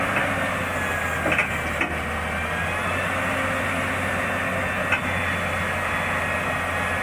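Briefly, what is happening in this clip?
Hyundai 210W-9S wheeled excavator running under load, its engine and hydraulics giving a steady low hum with a high whine that bends up and down now and then as the boom works. It is pushing itself up onto a lowbed trailer.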